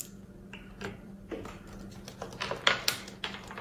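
Light clicks and taps of plastic stacking rings being set down on a wooden tabletop, scattered and coming faster in the second half.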